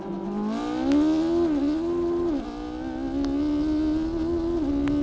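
Ariel Atom V8's V8 engine held at steady launch-control revs, then revving up hard as the clutch comes out. The pitch climbs and dips three times as it shifts up through the gears.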